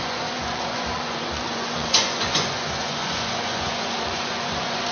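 Roast chicken sizzling in its hot pan in the open oven, a steady crackling hiss of spattering fat and juices, with two sharp metallic clinks about two seconds in from the oven rack or pan.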